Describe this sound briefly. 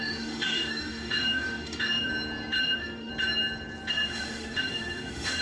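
GO Transit commuter train pulling out.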